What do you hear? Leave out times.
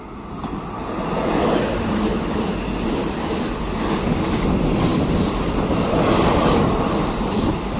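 Francilien electric multiple unit moving off, its steady motor whine and running noise fading away.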